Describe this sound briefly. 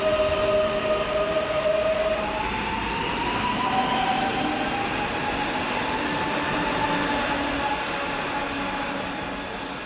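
Stadler FLIRT ER160 electric multiple unit running, with the whine of its traction drive over the rail noise.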